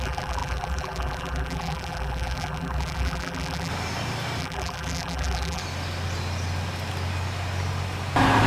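Outdoor ambience: a steady low rumble with faint, high bird chirps now and then. About eight seconds in it switches abruptly to a louder, fuller noise with a low hum.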